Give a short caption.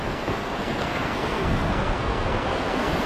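River whitewater rushing over rocks close around a kayak running a rapid, with low buffeting on the microphone.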